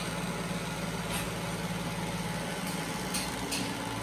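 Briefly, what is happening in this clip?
Neato Botvac robot vacuum running on a sofa cushion.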